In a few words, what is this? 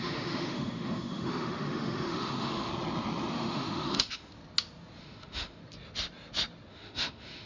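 blowtorch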